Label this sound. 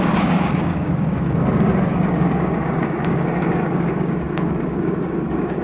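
car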